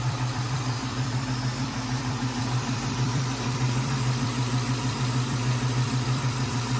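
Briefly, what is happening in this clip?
Freshly built Gen 2 Ford Coyote 5.0 L DOHC V8, swapped into a 1995 Mustang GT, idling steadily on its first run.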